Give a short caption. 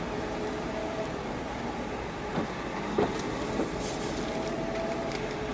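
Steady low machinery hum from moored fishing boats, with an even hiss of light rain, and footsteps on wet concrete in two short runs of two or three steps.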